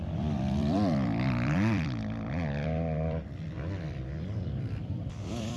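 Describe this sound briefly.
Motocross bike engines revving hard and dropping back over and over as riders accelerate, shift and brake around the dirt track. Their pitch climbs and falls repeatedly, and at times two engines are heard at once.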